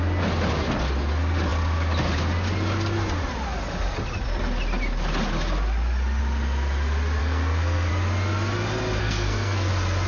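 Autocar side-loader garbage truck's diesel engine revving to drive the hydraulic automated arm, which dumps a recycling cart into the hopper and sets it back down with several clanks. In the second half the engine pulls the truck away.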